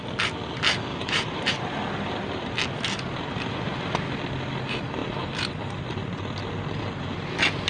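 A knife blade scraping the metal terminals of an alternator's rectifier diode plate, in about ten short, irregular strokes, to clean them for soldering. Steady background noise runs underneath.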